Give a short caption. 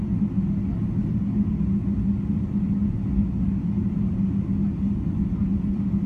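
Steady low cabin rumble of a jet airliner taxiing, with a constant low hum throughout.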